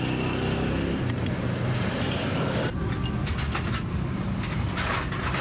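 Steady rumble of a motor vehicle engine or road traffic, with a few light clicks near the end.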